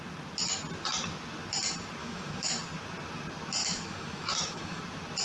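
About seven faint computer mouse clicks, spaced irregularly, against near silence.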